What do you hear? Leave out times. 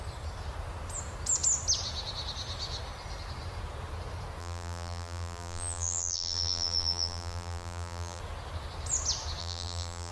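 Songbird calls: about a dozen sharp high notes, some in quick pairs, each dropping in pitch and running into a short rapid trill, over a steady low background hum.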